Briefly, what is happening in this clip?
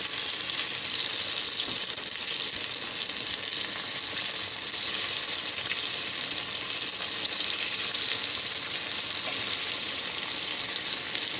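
Battered tempura frying in hot oil in a small pan.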